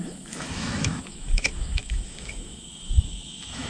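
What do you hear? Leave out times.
Steady high-pitched insect drone.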